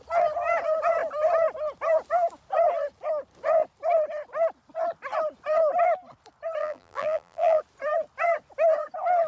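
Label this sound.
dog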